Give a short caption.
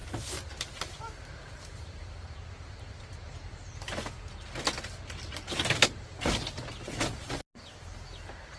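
Scattered knocks and creaks of a woven bamboo cradle hung on ropes being handled, and of people shifting about on a bamboo-slat floor.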